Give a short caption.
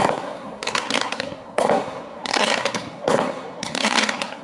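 A 192-shot, 20 mm fireworks cake (Klasek Fireworks Show 192) firing.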